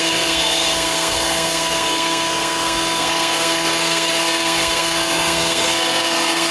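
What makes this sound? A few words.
thickness planer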